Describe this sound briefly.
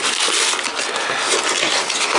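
A cardboard mailing box being torn open by hand, with sticky packing tape and paper ripping and crinkling in a quick, irregular run of short rips.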